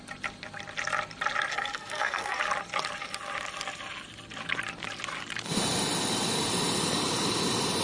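Milk poured from a carton into a metal pot of water, splashing and gurgling unevenly. About six seconds in, a steady hiss from the lit burner of a portable gas canister stove takes over.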